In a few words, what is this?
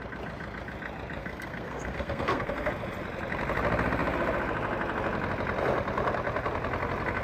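boat engine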